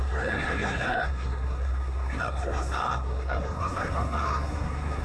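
Low, steady diesel engine drone of a wheel loader at work, its note shifting a little past halfway, with a voice calling out over it.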